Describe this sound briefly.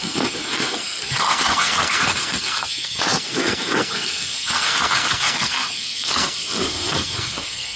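Irregular sharp knocks, clicks and scrapes of hands-on outdoor work, over a steady high-pitched insect drone.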